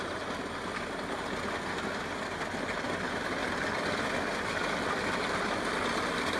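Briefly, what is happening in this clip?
Kubota compact track loader running and travelling on a gravel road while pushing a Bobcat grader, its engine and track rattle steadily growing louder as it approaches.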